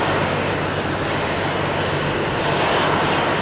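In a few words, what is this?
jet engine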